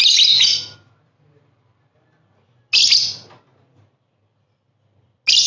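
Lovebird giving three bursts of high-pitched chattering chirps: a longer one of about a second at the start, a shorter one about two and a half seconds in, and a brief one near the end.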